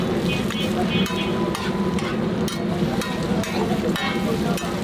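Metal spatula scraping and clinking on a large flat steel griddle, two or three strokes a second, over the steady sizzle of egg and vegetables frying.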